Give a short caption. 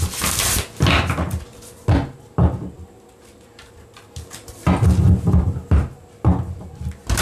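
A deck of cards being shuffled by hand.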